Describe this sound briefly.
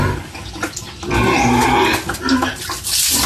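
A sow in heat grunting repeatedly in short bouts.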